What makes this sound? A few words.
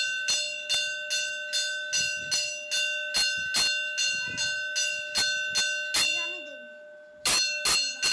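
bell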